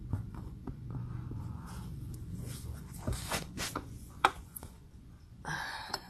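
Handling noise from a hand-held phone: rubbing and scraping against its microphone, with several light clicks and taps over a low rumble and a short scratchy rustle near the end.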